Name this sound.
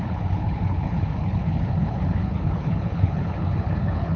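diesel engine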